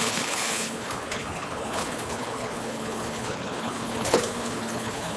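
Shark Lift-Away upright vacuum cleaner running steadily as it is pushed over carpet, with a few small clicks and one sharper click about four and a half seconds in.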